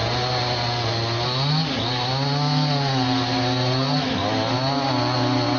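Chainsaw cutting through a fallen tree trunk, its engine running under load with the pitch sagging and recovering every couple of seconds.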